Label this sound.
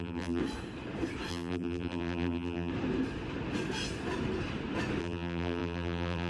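freight train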